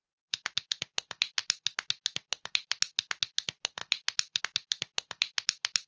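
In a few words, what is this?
LEGO bricks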